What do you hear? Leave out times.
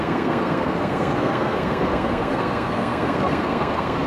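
Jet airliner engines running.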